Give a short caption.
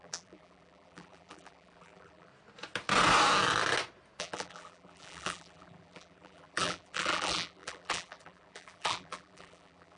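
Clear packing tape being pulled off its roll in loud ripping bursts and pressed down onto a cardboard box, with rustling and handling noises in between.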